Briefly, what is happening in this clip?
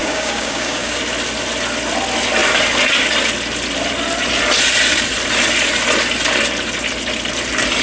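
Thick tomato-based stew base simmering and popping in a stainless steel pan on low heat.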